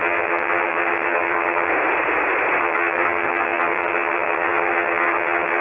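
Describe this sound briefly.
Steady hiss of a ham radio receiver in single-sideband mode with no signal on frequency: band noise filling only the narrow voice passband, so it sounds thin and telephone-like.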